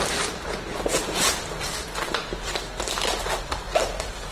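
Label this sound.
fabric cover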